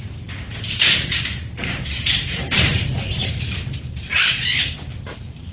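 Macaws screeching in an indoor aviary: several short, harsh calls, the loudest about a second in and again after four seconds.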